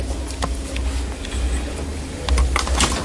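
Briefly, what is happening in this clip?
Irregular clicks and taps of metal parts as a motherboard is slid into a BGA rework station's board holder and adjusted.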